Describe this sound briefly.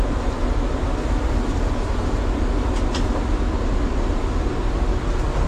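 Steady in-cab running noise of a battery-converted trolleybus moving slowly over a wet gravel yard.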